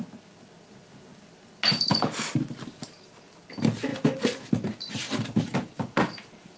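A hand tapping and scraping on a wooden table top and a glass mat while a cat pounces at it, in short knocks and scrapes. There is a sharp knock just before two seconds in, a busy run of knocks and scrapes later on, and another sharp knock about six seconds in.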